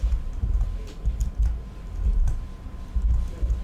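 Typing on a computer keyboard: a run of several irregular keystrokes.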